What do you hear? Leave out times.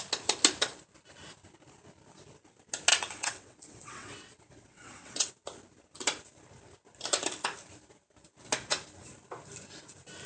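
Hook knife cutting into the bowl of a silver birch ladle.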